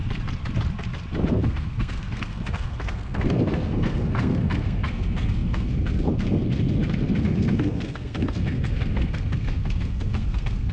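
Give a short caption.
Running footsteps of two runners slapping the pavement at a fast pace, over heavy wind rumble on the camera microphone.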